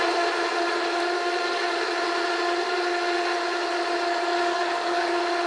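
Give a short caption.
Dash 8 turboprop's engine and propeller running at steady taxi power: a loud, even drone holding one pitch, with a few steady tones over a rushing noise.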